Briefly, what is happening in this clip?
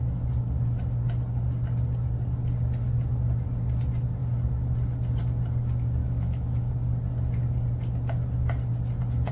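Metal spoon stirring a thick powdered-sugar glaze in a plastic measuring cup, giving irregular light clicks and taps against the cup.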